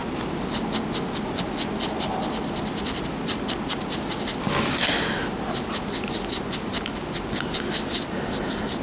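Small paintbrush dry-brushing a miniature terrain wall: quick, irregular scratchy strokes of the bristles over the textured surface, with a longer scrape about halfway through, over a steady background hiss.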